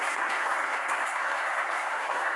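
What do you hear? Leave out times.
Audience applauding.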